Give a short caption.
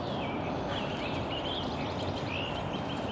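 Songbirds chirping and trilling in the woods over a steady background hiss.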